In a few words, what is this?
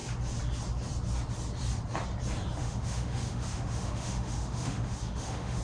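massage stick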